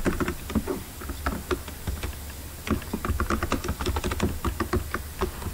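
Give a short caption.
Typing on a computer keyboard: irregular keystrokes in quick uneven runs.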